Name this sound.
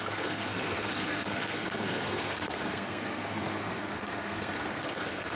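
spoon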